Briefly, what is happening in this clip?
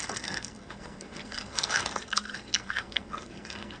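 Crunching and chewing as crispy fried chicken breading is bitten and eaten, in irregular sharp crackles and clicks with softer wet chewing between them.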